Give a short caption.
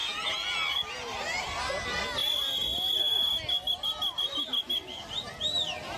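Whistles blown again and again over crowd chatter.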